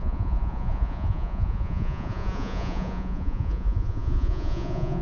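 Road noise inside a moving car on a highway: a steady low rumble of tyres and engine, with two swells of hiss a couple of seconds apart. The sound cuts off suddenly just before the end.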